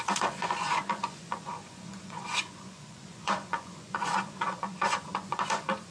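A dog sniffing at and nudging a spinning-disc treat puzzle, with irregular small clicks, knocks and scrapes as the disc turns and shifts.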